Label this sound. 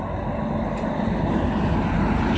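truck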